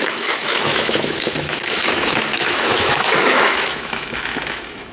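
Wrapping paper and tissue paper crinkling and tearing as they are pulled off a cardboard box: a dense crackle that fades out about four seconds in.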